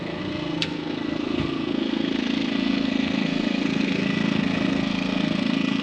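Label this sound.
engine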